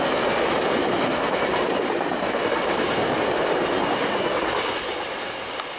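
Stainless-steel VIA Rail passenger cars rumbling past at reduced speed under a slow order. The sound drops off about four and a half seconds in as the last car rolls away.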